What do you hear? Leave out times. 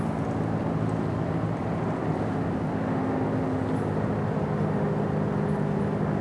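A steady low mechanical drone: a hum of several pitches that shifts slightly in pitch, over an even background hiss.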